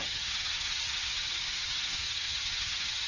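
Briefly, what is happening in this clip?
Mixed vegetables sizzling in a nonstick frying pan as they are stir-fried: a steady frying hiss broken by scattered knocks and scrapes as the pieces are stirred and tossed.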